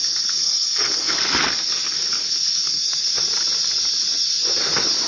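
A steady, high-pitched chorus of insects, with a few brief rustles of a tarp being handled, the loudest just under one and a half seconds in.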